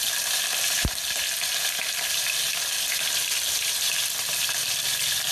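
Hot oil sizzling and crackling in a steel pot as chopped green chillies fry with cumin seeds in a tempering, with one sharp knock about half a second in.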